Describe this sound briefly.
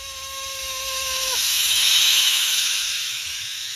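Zipline trolley running along the steel cable.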